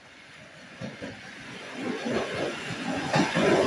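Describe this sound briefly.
ED4M electric multiple unit approaching and running past, growing steadily louder as it nears. Its wheels knock irregularly over the track.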